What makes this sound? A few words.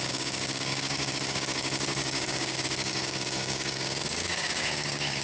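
tiller engine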